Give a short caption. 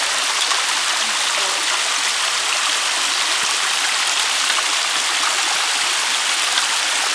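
Steady rush of a stream running over rocks, an even hiss with no change.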